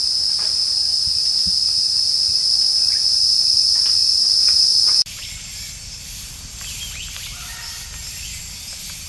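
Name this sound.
forest ambience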